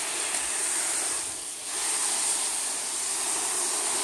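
Garden hose spray nozzle with a soap-dispenser attachment spraying soapy water onto a car's paint, a steady hiss that drops off briefly about one and a half seconds in.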